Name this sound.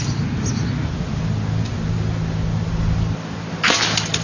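pneumatic launcher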